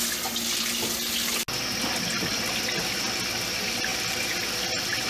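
Kitchen faucet running in a steady stream into the sink while hands are washed under it, with a brief break about one and a half seconds in.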